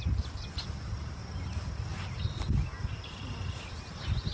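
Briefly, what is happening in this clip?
Open-field ambience: wind rumbling on the microphone.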